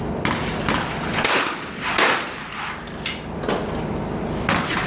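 Shotgun shots on a clay layout, about seven sharp reports in five seconds at differing loudness, as from guns at several distances. The loudest comes a little past two seconds in and echoes away.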